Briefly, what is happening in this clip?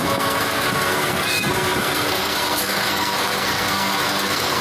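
Forklift engine running while it lifts a bundle of steel rebar.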